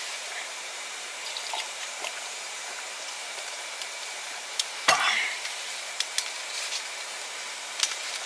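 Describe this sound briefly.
Birds chirping in short clusters of calls over a steady, thin, high insect drone, with scattered small clicks.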